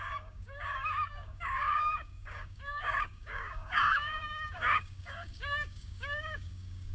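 Hunting dogs baying on a rabbit chase, several dogs giving short, pitched, overlapping calls, then a few separate barks near the end.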